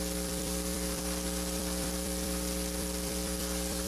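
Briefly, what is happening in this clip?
Steady electrical mains hum with a faint hiss on an idle audio feed. It is a low, unchanging buzz made of several steady tones, with nothing else heard.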